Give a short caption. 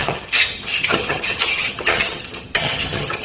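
Plastic chrome trim and black bezel of a 2017 Mercedes-Benz C-Class LED headlight squeaking and creaking as the trim is forced off its plastic retaining tabs, in long stretches with short pauses.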